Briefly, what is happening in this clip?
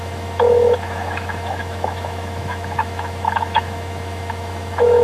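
Telephone ringback tone heard down the line while a call waits to be answered.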